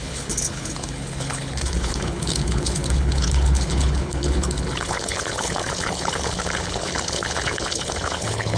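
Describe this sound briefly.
Curry bubbling in a steel kadai.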